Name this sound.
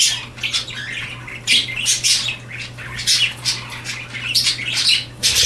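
parakeets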